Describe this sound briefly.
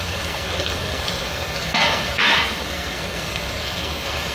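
Sliced onions frying in oil in a steel kadai, a faint steady sizzle.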